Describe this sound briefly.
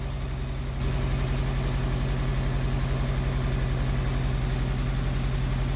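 1939 Graham's six-cylinder engine idling steadily under the open hood, running after its ignition starter switch was repaired.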